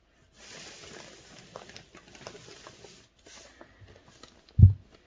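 Soft rustling and handling noises for a few seconds, then a few small clicks and one dull thump about four and a half seconds in.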